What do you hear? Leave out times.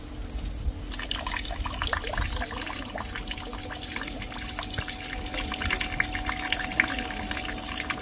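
Rain dripping and pattering, with rainwater trickling, as a steady spatter of irregular drops.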